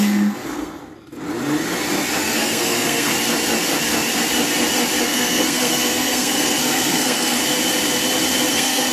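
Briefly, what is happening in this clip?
Oster countertop blender mixing a thick cheesecake batter of eggs, yogurt, cream cheese, sugar and flour.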